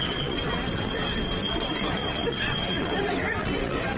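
Crowd babble: many people's voices talking and calling over one another, none distinct, over a low steady rumble. A thin steady high tone runs above them and stops about three seconds in.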